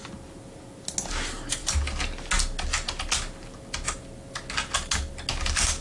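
Typing on a computer keyboard: a quick, irregular run of keystrokes that starts about a second in, the loudest stroke near the end.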